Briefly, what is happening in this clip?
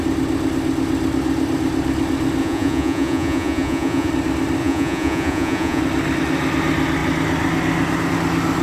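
Heavy diesel truck engine running at a steady speed close by, a constant drone with a fast even pulse.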